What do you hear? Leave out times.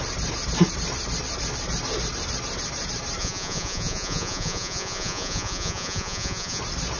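Steel plane iron rubbed back and forth on a coarse sharpening plate, a steady gritty scraping: the back of a new blade being lapped flat to remove the factory grind marks.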